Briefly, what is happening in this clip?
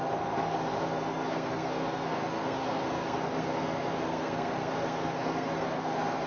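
Detroit Diesel 6V71N two-stroke V6 diesel engine running steadily, heard from inside the cabin of the GM New Look bus: a constant multi-toned drone with a low, evenly pulsing hum beneath it.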